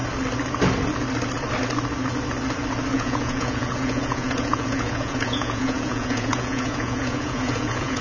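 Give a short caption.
Electric stand mixer running steadily, its whisk beating a liquid cheesecake batter in a stainless steel bowl: a constant motor hum with the wet churning of the batter. This is the final beating to bring the mixture to an even consistency.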